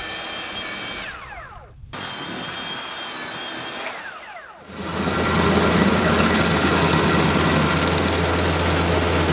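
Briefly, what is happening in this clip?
A battery-powered Stihl KombiSystem motor whirrs as it spins a rotary brush attachment through sawdust and dirt, with short breaks where its pitch falls away.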